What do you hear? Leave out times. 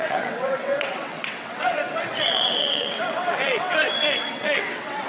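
Spectators talking and calling out around a wrestling mat.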